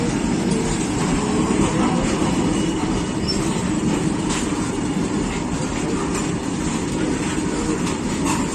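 A loaded goods train's open-top freight wagons roll past close by: a steady rumble of steel wheels on rail, with a faint wavering wheel squeal near the start and a few sharp clicks as wheels pass over rail joints.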